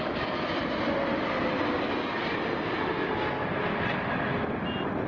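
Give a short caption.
Jet airliner on approach passing close by: a loud, steady engine noise with whining tones that slowly fall in pitch as it goes by.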